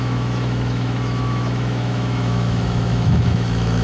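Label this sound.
mini excavator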